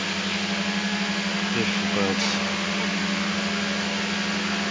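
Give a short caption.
Petrol strimmer running steadily in the background, a constant engine drone at one pitch.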